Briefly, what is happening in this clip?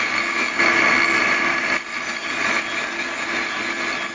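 Bench grinder running with a cutting tool bit held against its wheel.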